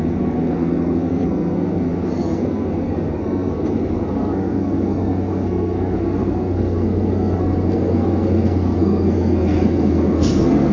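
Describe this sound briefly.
Diesel truck engines running at idle close by, with a steady low hum and a few sharp knocks.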